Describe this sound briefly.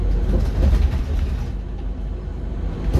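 City bus heard from inside its passenger cabin while running.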